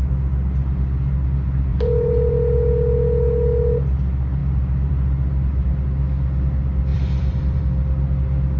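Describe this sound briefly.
Telephone ringback tone of an outgoing call.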